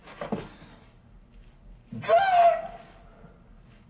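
A man groaning in pain twice: a short, low groan about half a second in, then a louder, longer cry about two seconds in.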